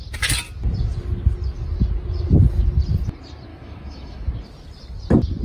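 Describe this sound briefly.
Outdoor hand-work sounds on a lawn.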